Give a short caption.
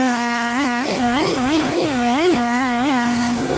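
Small petrol engine of lawn-care equipment running at high revs with a buzzing drone whose pitch wavers as it meets the grass.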